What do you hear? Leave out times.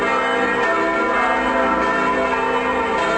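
Orthodox church bells ringing continuously, several bells sounding together in overlapping tones: festive ringing for a church procession.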